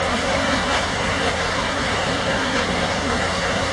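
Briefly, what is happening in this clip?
Large electric fan running with a steady drone and low hum.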